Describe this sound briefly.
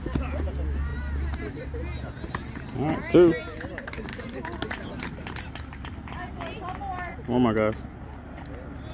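Scattered shouts and chatter from baseball players and spectators across the field.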